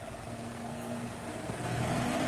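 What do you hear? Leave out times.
WAG-5 electric locomotive approaching and passing at speed while accelerating, its steady hum growing steadily louder.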